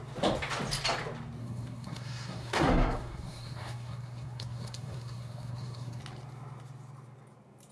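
A few soft knocks and rustles, then one heavy thud about two and a half seconds in, over a steady low hum that fades away near the end.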